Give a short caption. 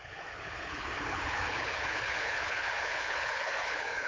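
Electric-locomotive-hauled passenger train passing close by on the line.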